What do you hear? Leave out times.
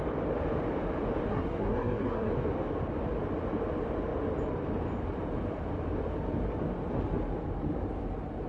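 Diesel train rumbling on the rails.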